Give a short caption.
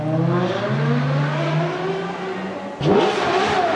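Ferrari 599 GTO's V12 revving.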